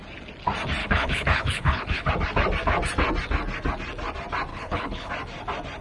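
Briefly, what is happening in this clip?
A damp cloth scrubbing a van roof back and forth in rapid strokes, cleaning a patch so Sikaflex adhesive will bond.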